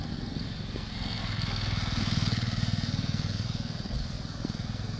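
A vehicle engine running with a fast, even pulsing beat. It grows louder about two seconds in and then eases off, like a vehicle passing close by.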